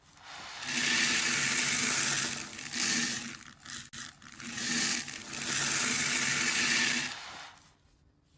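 A mass of small plastic beads pouring off a tray onto a silver oval dish in a dense rattling rush. It comes in two long pours with a broken, patchy stretch between them, then fades out near the end.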